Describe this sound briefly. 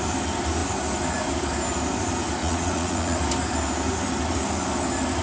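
Delta 3D printer running a print: a steady whir of its belt-driven stepper motors and cooling fans.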